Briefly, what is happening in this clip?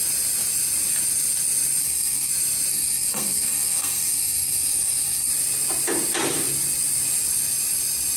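Sharp metallic snaps and knocks from riveting an aluminium aircraft flap, over a steady hiss.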